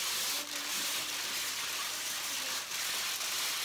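Crumpled brown kraft packing paper rustling and crinkling loudly and continuously as it is pulled out of a shipping box.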